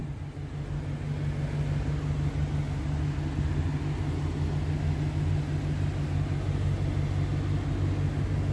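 2021 GMC Yukon XL's engine idling, a steady low hum, with a brief thump near the end.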